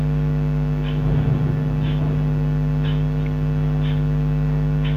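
A steady low electrical hum, with faint soft scrapes about once a second from a ladle stirring thick, cooking jaggery syrup around a non-stick kadhai.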